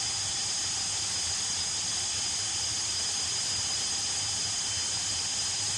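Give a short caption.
MiG-21UM's turbojet engine running steadily at ground idle: a constant high-pitched whine with hiss.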